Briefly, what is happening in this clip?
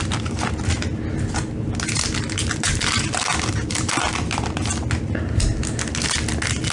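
Foil trading-card pack wrappers being torn open and crinkled by hand: irregular crackling and tearing rustles throughout, with sharp crinkles here and there.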